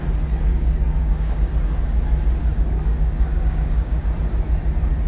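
Steady low rumble of ship machinery with a constant hum, mixed with wind buffeting the microphone.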